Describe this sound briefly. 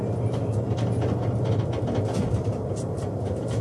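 Steady low drone of a beam fishing trawler's engine heard inside the wheelhouse, with scattered light rattles and indistinct radio-telephone chatter.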